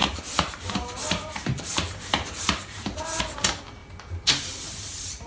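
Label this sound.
balloon pump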